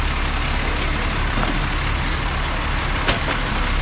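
Diesel truck engine running steadily with a low rumble, and a single sharp click about three seconds in.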